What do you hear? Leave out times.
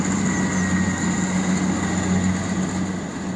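Kubota DC-70 rice combine harvester's diesel engine running steadily under load while cutting and threshing rice, a low pulsing hum.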